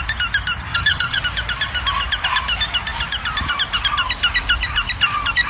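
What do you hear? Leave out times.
German Shepherd puppies giving soft squeaks and whimpers, over a fast, steady high chirping.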